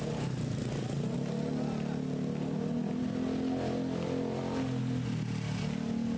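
Engines of motor vehicles running close by, their pitch shifting up and down.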